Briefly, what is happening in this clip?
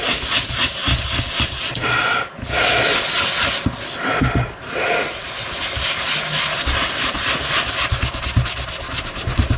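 Ink blending brush scrubbing ink onto card stock in rapid, repeated short strokes, paper rubbing against the bristles.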